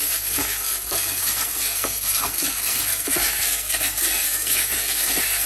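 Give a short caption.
A plastic-gloved hand squeezing and kneading diced raw chicken in a ceramic bowl to work in red food colouring: wet squishing and crinkling of the glove, with many small irregular clicks.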